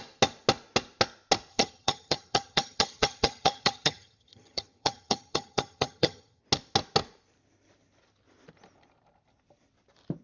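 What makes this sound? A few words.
mallet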